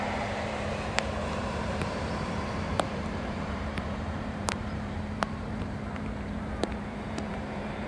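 Distant jet noise of a Boeing 777-200ER with Rolls-Royce Trent engines on final approach: a steady rushing rumble over a low hum. A few sharp ticks cut through it.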